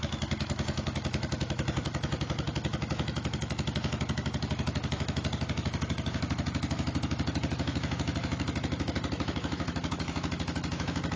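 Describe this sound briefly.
General Motors 1-71 single-cylinder two-stroke diesel engine running steadily at about quarter throttle, with a rapid, even firing beat.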